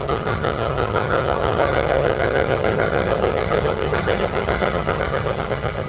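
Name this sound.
model train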